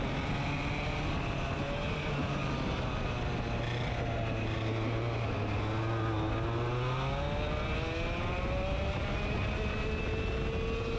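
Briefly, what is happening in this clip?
Vortex ROK GP 125cc two-stroke kart engine heard onboard at racing speed, revving up and dropping off again and again as the kart accelerates and lifts through corners.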